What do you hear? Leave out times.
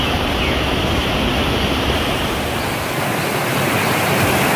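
Mountain stream rushing over rocks in small cascades.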